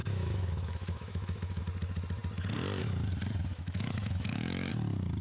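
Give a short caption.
MRF 140 pit bikes' small single-cylinder engines revving hard under acceleration.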